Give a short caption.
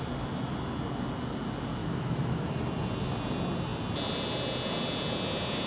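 Permanent makeup machine pen buzzing steadily while its needle draws hairstroke eyebrow lines on practice skin, a constant motor hum with a high whine whose pitch shifts slightly a few times.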